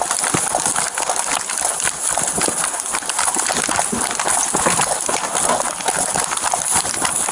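Running footsteps of a person sprinting over grass and ground, a quick uneven patter of thuds, with the chest-worn body camera jostling and rubbing against clothing.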